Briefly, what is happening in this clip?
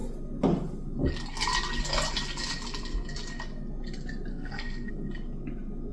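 A drink-drop squeeze bottle's flip cap clicks open.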